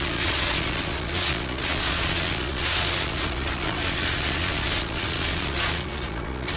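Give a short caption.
A bag rustling and crinkling in uneven spurts as an item is handled and pulled out of it.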